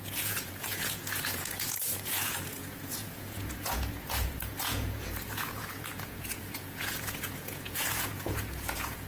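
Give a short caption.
Sticky slime being stretched, folded and kneaded by hand: scattered wet clicks and crackles as it pulls apart and presses together.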